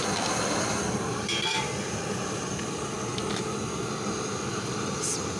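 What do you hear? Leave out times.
Water pouring steadily from a plastic jug into a stainless-steel pot.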